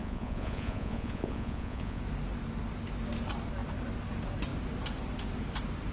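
A steady low machine hum with a held low tone, and a run of sharp clicks and knocks about halfway through.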